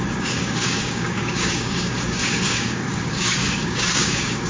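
Hand-pump pressure sprayer misting water onto soil substrate in a series of short hissing spritzes, the loudest two near the end.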